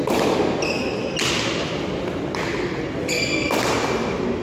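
Hard frontón ball (pelota dura) struck by hand and rebounding off the wall and floor: four sharp cracks about a second apart, with two short high sneaker squeaks on the court floor between them, over a steady crowd murmur.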